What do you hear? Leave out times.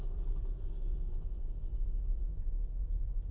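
Steady low rumble of a vehicle travelling along a paved road: engine, tyre and wind noise.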